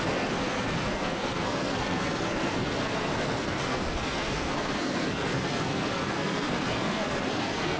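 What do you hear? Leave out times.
Hurricane storm noise: a steady, loud, unbroken rush of wind and water, even from low to high pitches.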